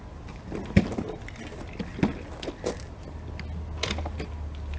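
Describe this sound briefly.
Plastic water bottle being flipped and landing on grass again and again: a string of sharp knocks at irregular intervals.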